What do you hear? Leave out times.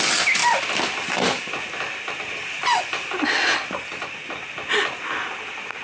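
A husky tearing and crinkling gift wrapping paper with its nose and paws, with high squeaks over the rustling.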